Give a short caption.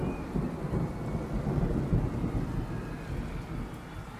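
Thunder with rain.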